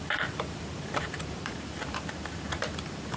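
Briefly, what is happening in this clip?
A small metal spatula scraping and chipping pressed eyeshadow out of a plastic palette's pans: irregular sharp clicks and scratches, often in quick clusters.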